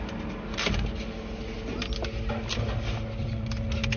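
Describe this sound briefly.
The Al-Jon 580 car logger's engine running steadily, heard from inside the operator's cab.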